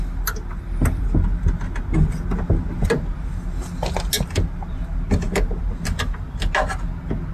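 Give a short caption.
Irregular small clicks, taps and rattles of hands fitting a window frame and its clips into a Fiat 126 door.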